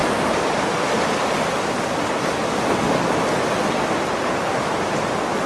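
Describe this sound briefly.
Ocean surf.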